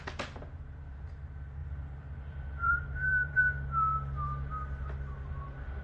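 A man whistling a short tune through pursed lips: a string of about eight short notes that drift downward in pitch. Three quick taps come just before it.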